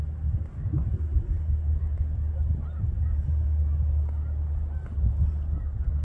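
A flock of snow geese calling, with faint, scattered short high calls over a steady low rumble.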